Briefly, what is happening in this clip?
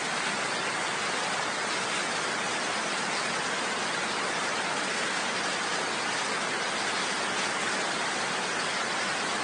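Waterfall and rocky stream rushing: a steady, even hiss of falling and running water that does not change.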